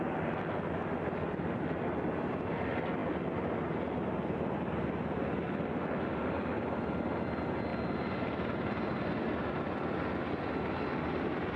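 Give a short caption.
Several military helicopters flying in formation.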